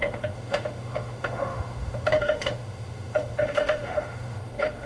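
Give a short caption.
Hand tools clicking and clinking on the metal fittings of an RV stabilization jack as a nut is worked with a wrench. The sharp clicks come irregularly, a few at a time.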